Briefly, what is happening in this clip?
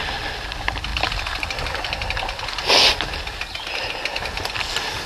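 Mooto-X RSL mountain bike rolling down a leaf-covered dirt trail: steady rumble of tyres and wind on the microphone, with light rattles and faint ticking.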